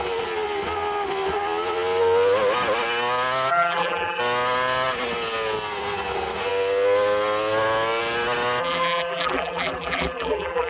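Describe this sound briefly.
Onboard sound of a 2000 Benetton Formula One car's V10 engine at racing speed: the pitch climbs through the gears with quick stepped upshifts, and several times sweeps down through a run of downshifts under braking before rising again.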